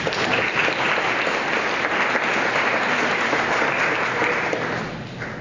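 Audience applauding, a dense clapping that starts at once and dies away about five seconds in.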